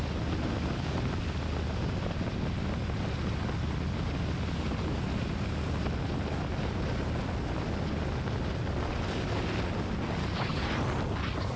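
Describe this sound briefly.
Wind rushing over the microphone of a Harley-Davidson Sportster XL1200R at cruising speed, over the steady drone of its 1200 cc air-cooled V-twin.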